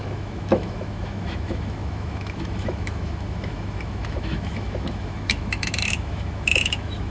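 Light metallic clicks and rattles of a hand tool and wiring being worked against the underside of a van's frame, with a sharp click about half a second in and quick clusters of rattling near the end, over a steady low hum.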